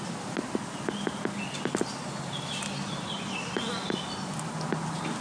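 Irregular sharp clicks and crackles from a tortoise moving and feeding among leafy garden plants. Faint bird chirps sound in the middle.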